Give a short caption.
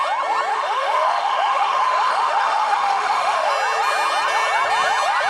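Several ambulance sirens sounding together.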